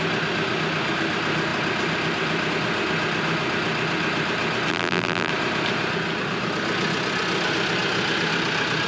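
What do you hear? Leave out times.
Compact diesel tractor engine running steadily while its front-loader grapple sets a log onto the sawmill bed.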